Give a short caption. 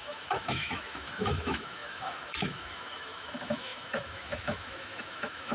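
Screwdriver working on a car's plastic inner door trim around the door pull: irregular sharp clicks and taps.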